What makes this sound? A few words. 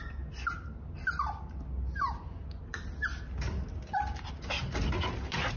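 puppy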